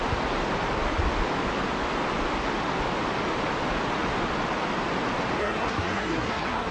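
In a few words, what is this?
river rapids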